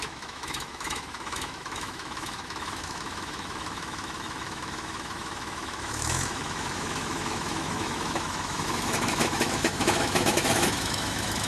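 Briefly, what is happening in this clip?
Sonalika DI-35 tractor's three-cylinder diesel engine running hard in deep mud.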